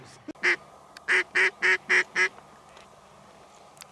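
Duck quacking: one quack, then a quick run of five evenly spaced quacks, about four a second.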